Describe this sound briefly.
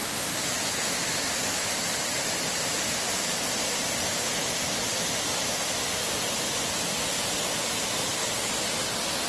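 Small mountain creek waterfall and cascade pouring over rocks.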